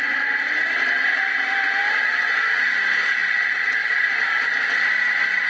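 Off-road buggy driving over a dirt track: its engine runs steadily under constant wind and road noise at a camera mounted by the front wheel, the engine note rising slightly and falling back midway.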